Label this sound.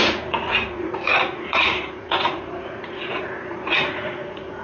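spoon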